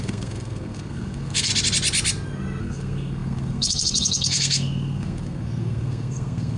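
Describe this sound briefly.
Caged gelatik batu (cinereous tit) calling in short, high bursts of rapidly repeated notes.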